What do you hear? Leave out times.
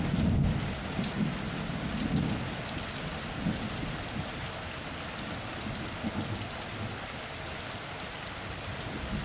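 Steady rain falling.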